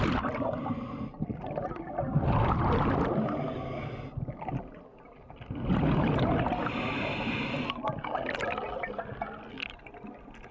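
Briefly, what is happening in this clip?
A scuba diver breathing underwater through a regulator.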